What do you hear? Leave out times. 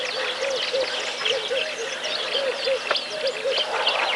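Continuous outdoor chorus of many birds chirping and calling at once, dense and unbroken, with a steady wavering lower call running beneath it.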